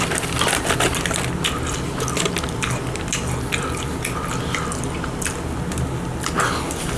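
Chewing and smacking food: irregular wet mouth clicks and crunches, with a bite into a cheeseburger near the end.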